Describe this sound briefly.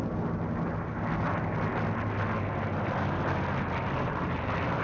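Piston engines of a P-51D Mustang (Merlin V-12) and a twin-engined P-38 Lightning (Allison V-12s) flying past in close formation.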